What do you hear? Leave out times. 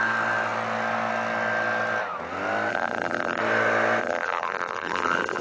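Leaf blower running at full throttle.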